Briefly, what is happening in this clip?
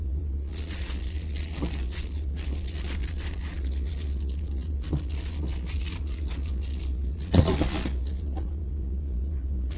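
A hand in a plastic glove rustling and crinkling as it presses seasoned chive kimchi down into a glass container.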